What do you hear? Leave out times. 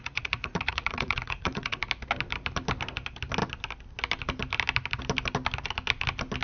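Typing on a Yunzii Keynovo IF98 gasket-mounted 98% mechanical keyboard with its stock custom linear switches and no mods: a fast, continuous clatter of keystrokes, broken by a few short pauses.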